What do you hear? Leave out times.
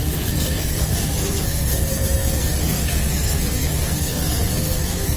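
Kitchen faucet running steadily into the sink as potatoes are washed by hand under the stream.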